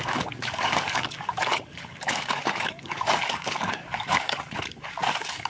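Muddy water in a plastic bucket splashing and sloshing irregularly as a hand swishes and scrubs a toy truck through it.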